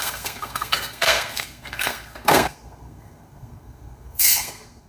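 Cardboard box and plastic packaging being handled and opened by hand: a run of small crackling clicks and rustles with a couple of sharper knocks, the loudest about two and a half seconds in, then a short hissing rustle about four seconds in.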